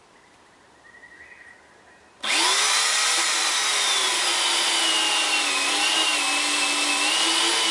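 Small electric chainsaw on a chainsaw mill starting up nearly two and a half seconds in, its motor spinning up with a short rise in pitch, then running steadily while ripping a blackwood log lengthwise, the pitch wavering slightly under the load of the cut.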